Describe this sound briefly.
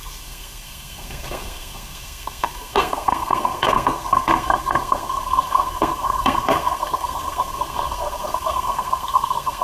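Metal spatula stirring warmed plastisol in a glass measuring cup.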